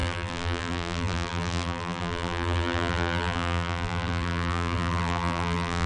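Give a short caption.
Motorcycle engine running on the move, its note stepping up and down with throttle and gears, mixed with wind and road noise on the GoPro's built-in microphone.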